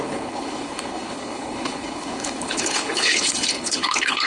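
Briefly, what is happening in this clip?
Roasted barley tea poured from a stainless steel kettle into a plastic pitcher.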